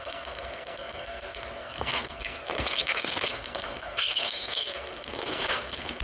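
Clear plastic protective film being peeled off the edge of a honeycomb laser-bed frame: a run of sharp crackles and ticks as it lifts, with a longer tearing rip about four seconds in, and crinkling of the loose film.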